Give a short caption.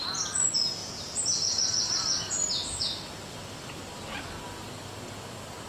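A songbird singing loud, high-pitched phrases of rapid trilled notes in three bouts.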